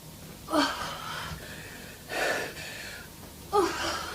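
A woman breathing hard and gasping from exertion: three heavy, partly voiced breaths about one and a half seconds apart.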